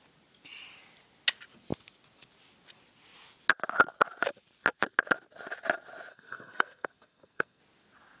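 Handling noise from a small black plastic magnifier being picked up and held against the camera: a few scattered clicks, then a dense run of sharp clicks, knocks and scraping about halfway in.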